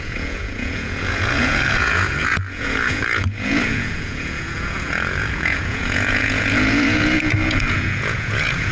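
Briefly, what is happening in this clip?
Honda CRF450 motocross bike's single-cylinder four-stroke engine revving up and down over and over while riding, with wind rush on the microphone. Several sharp knocks come from the bumps.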